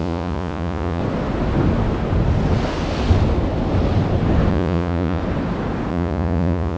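Ocean swell surging and breaking against a rocky sea cliff, with wind buffeting the microphone as a low rumble. About three seconds in, a wave crashes into the rock with a louder hiss of spray.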